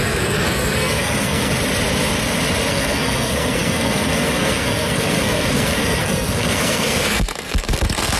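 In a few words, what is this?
firework fountain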